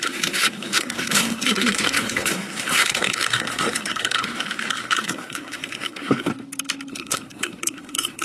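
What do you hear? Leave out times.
Stiff insulated wires being handled inside a metal electrical panel: a dense, irregular run of rustles, clicks, taps and scratches as the wires are bent and knock against the cabinet and the plastic breakers.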